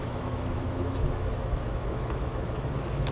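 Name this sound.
hand tool handling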